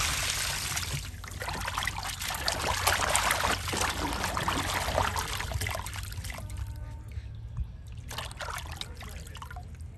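Water splashing and trickling in a plastic basin as raw chicken pieces are rubbed and lifted by hand while being washed; busiest in the first half, then quieter with scattered drips.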